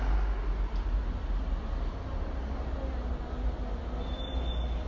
Cra., Medellín, Antioquia, Colombia - Entrada portería 2
Descripción
Sonido tónico: Gente hablando y pasando por los torniquetes
Señal sonora: Carros pasando
Micrófono dinámico (Celular)
Altura 1.70 cm
Duración 3:18
Grabado por Luis Miguel Henao y Daniel Zuluaga
24 September 2021, ~10:00